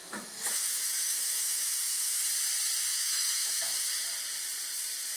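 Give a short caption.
Orenstein & Koppel narrow-gauge steam locomotive releasing steam low down beside its wheels.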